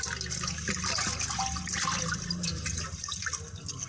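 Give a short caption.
Water splashing and sloshing in a shallow metal basin as hands grab among live climbing perch and the fish thrash.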